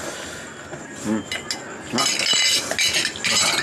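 Metal spoon clinking and scraping against a plate while food is scooped up, a cluster of sharp clinks in the second half.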